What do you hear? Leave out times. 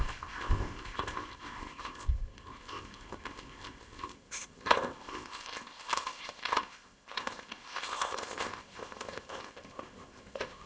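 Hands kneading and crushing thin pressed powder discs in a bowl of fine white powder, making dense, irregular soft crunches.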